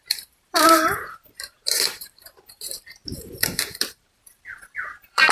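Dry skin of a small red onion being peeled off by hand: scattered short crackles and tearing rustles, with a brief voice-like call about half a second in.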